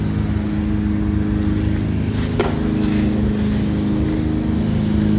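Small engine of a lawn mower running steadily at a constant speed, with one sharp click a little before the middle.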